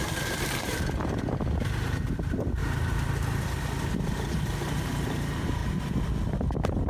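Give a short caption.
Motorcycle engine running steadily while riding along a gravel forest track: a constant low rumble with a faint steady whine above it.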